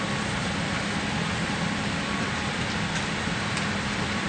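Steady aircraft cabin noise inside a Boeing 787 airliner: an even rush of air with a constant low hum and a couple of faint ticks.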